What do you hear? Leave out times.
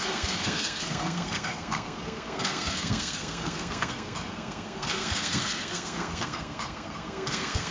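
Vertical form-fill-seal packing machine running while it bags round wire clips.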